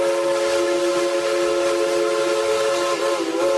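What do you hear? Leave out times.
Steam locomotive dressed as Thomas the Tank Engine sounding its chime whistle.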